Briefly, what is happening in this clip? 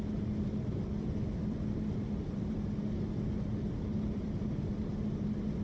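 Steady low machine drone with one constant humming tone, holding an even level throughout.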